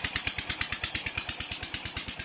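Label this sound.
engine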